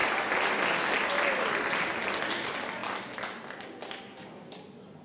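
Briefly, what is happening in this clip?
Audience applauding.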